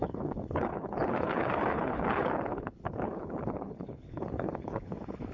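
Wind buffeting the microphone in uneven gusts, loudest around the middle.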